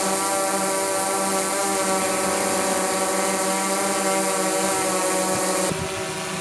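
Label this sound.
drone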